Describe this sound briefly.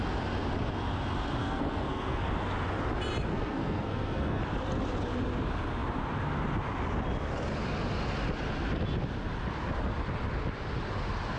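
Wind rushing over the camera microphone of a road bike ridden at around 40 to 50 km/h, mixed with steady road noise from the motor traffic alongside.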